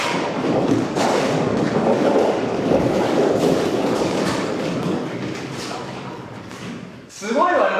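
Hundreds of small rubber super balls raining down and bouncing on a hard floor: a dense clatter of rapid small impacts that thins out and fades away over about seven seconds.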